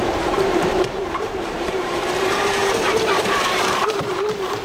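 Electric motor of a large RC jet boat whining steadily, its pitch wavering up and down as the throttle is feathered, over the rush and splash of river water.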